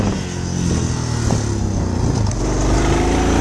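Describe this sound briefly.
Small vehicle engine running hard at high revs.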